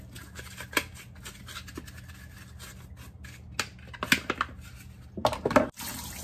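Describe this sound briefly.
Kitchen tap running into a stainless steel sink while plastic citrus juicer parts are rinsed under the stream and scrubbed with a bristle brush.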